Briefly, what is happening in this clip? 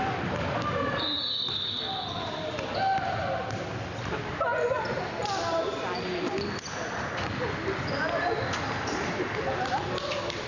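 Basketballs bouncing on a hardwood gym floor amid a continual hubbub of voices, echoing in a large gymnasium.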